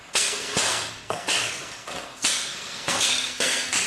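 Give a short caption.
Automatic tubular-bandage rolling and cutting machine running.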